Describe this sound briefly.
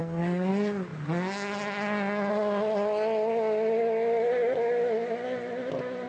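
Rally car engine at high revs on a gravel stage.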